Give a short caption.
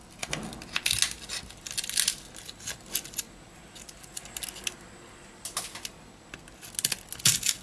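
Cracked display of a Samsung Galaxy A10 being pried off its frame with a metal pick: irregular crackling, scraping and sharp clicks as the glued display tears away.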